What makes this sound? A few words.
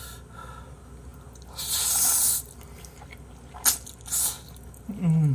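noodle slurping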